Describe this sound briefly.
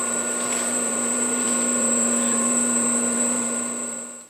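Rebuilt 2-horsepower three-phase electric motor on new bearings running steadily at full 60 Hz speed from a variable frequency drive, a steady high-pitched whine over a lower hum.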